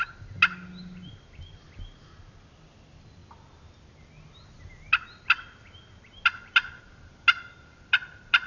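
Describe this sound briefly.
Wild turkey yelping.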